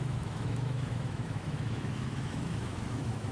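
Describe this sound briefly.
Traffic noise from a jammed road full of motorcycles and cars crawling along: engines running with a steady low hum.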